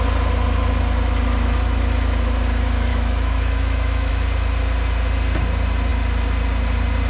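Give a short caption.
A vehicle engine idling steadily.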